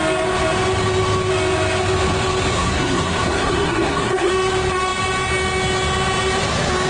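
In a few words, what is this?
truck horn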